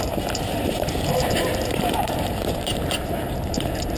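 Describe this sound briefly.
Distant shouted calls of voices, too far off to make out words, repeating throughout.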